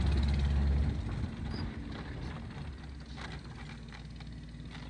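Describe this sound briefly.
Car engine and tyres on a gravel road heard from inside the cabin.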